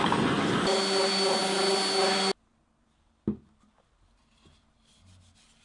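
Handheld butane blowtorch flame hissing for about three seconds, taking on a steady humming tone partway through, then cutting off abruptly. After that come a single knock and faint cloth rubbing on the wooden piece.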